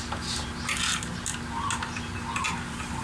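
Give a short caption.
Scattered small clicks and taps of hands working at motorcycle wiring connectors with a test light probe.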